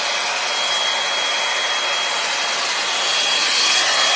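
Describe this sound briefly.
L'ange Max Volume hot-air brush, a blow dryer with a round brush head, running steadily: an even airy whoosh with a thin high whine over it.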